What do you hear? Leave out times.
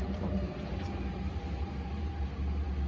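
CAF-built MTR Tung Chung line electric train heard from inside the car.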